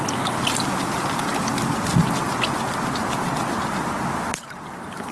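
Water sloshing as a plastic gold pan is worked underwater in a tub, with faint clicks of gravel. Near the end a single sharp tap, a berry falling from the tree and hitting the phone, after which the sound drops away.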